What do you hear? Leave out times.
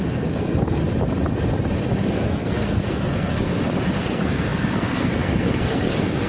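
Freight train rolling past at about 29 mph, a string of flatcars loaded with rail: a steady rumble of steel wheels on the track.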